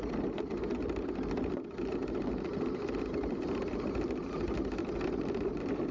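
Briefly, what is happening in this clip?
RC car running, heard from a camera mounted on the car itself: a steady whir of its motor and drivetrain.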